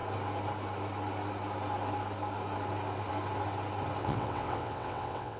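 Fellow Ode Gen 2 electric coffee grinder grinding beans: a steady motor whir with a low hum. It starts abruptly and trails off near the end as the grind finishes.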